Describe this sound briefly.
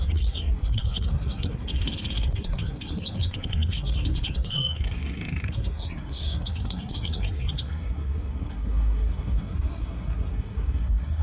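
Goldfinch hybrid singing: long, fast twittering phrases of trills and buzzy notes.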